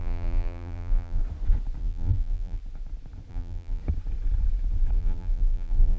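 Wind buffeting a helmet camera's microphone on a fast mountain-bike descent, a heavy low rumble that rises and falls, over the noise of tyres rolling on dry dirt. A few sharp clicks come as the bike rattles over bumps.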